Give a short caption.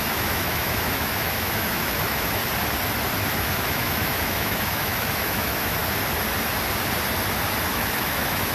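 Rocky creek rapids and a waterfall rushing steadily, an even wash of water noise.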